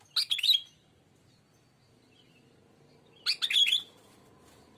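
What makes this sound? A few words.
bulbul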